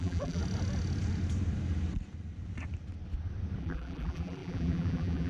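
ATV (quad bike) engine running under way, a steady low drone. A little over one and a half seconds in it drops back for about two seconds, then picks up again.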